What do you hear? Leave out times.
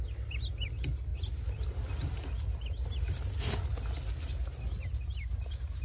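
Pekin ducklings peeping.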